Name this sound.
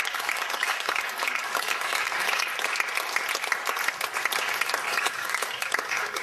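applause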